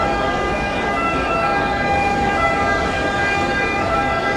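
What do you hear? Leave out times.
Murmur of a crowd talking, with a steady high-pitched whine of several held tones over it.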